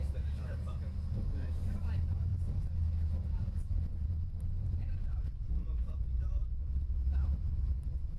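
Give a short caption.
Bus engine and road noise heard from inside the cabin.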